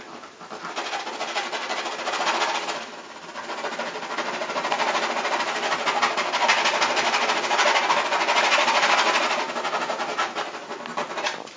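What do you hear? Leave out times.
Graphite pencil scratching and rubbing across a stretched canvas in quick, continuous shading strokes. It breaks off briefly now and then as the pencil lifts.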